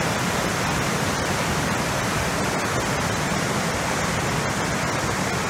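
Whitewater rushing through a rocky chute and cascade: a steady, even rush of falling water.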